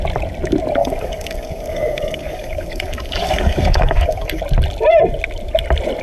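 Heard underwater: a steady hum from a boat engine carried through the water, with low water rumble. A thump with splashing comes about four seconds in, and another just before five.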